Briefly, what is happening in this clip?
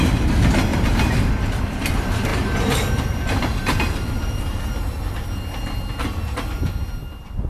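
CSX freight train cars rolling past, a steady low rumble with dense clickety-clack of wheels over rail joints.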